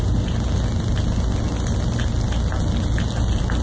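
Cat licking food off a fingertip: a few faint, irregular wet tongue clicks over a steady low background hum.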